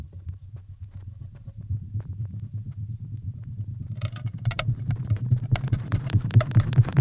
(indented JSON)
{
  "title": "local guy shows old reel tape in the wind",
  "date": "2009-07-08 12:35:00",
  "description": "old reel tape used for scaring birds away from strawberry patch",
  "latitude": "58.71",
  "longitude": "27.13",
  "altitude": "33",
  "timezone": "Europe/Tallinn"
}